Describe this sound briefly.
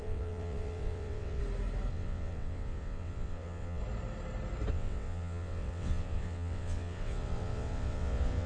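Small truck driving, heard from inside the cab: steady engine and road rumble.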